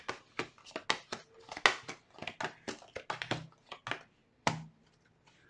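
Tarot cards being handled and laid out on a table: a run of short, irregular card snaps and slides, stopping about four and a half seconds in.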